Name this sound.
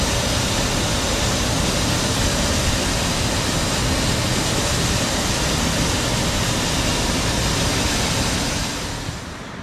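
ocean surf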